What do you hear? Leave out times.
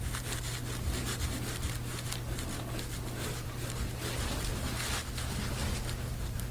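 A green handheld soft-tissue scraping tool rubbed repeatedly over oiled skin, a faint, scratchy rubbing over a steady low hum.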